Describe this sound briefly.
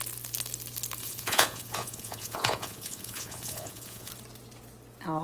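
Fried green tomato pieces sizzling in hot grease in a cast-iron skillet while a spatula scrapes and stirs them.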